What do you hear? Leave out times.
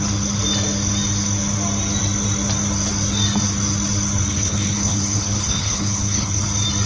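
Steady low hum with a continuous high-pitched, pulsing whine above it.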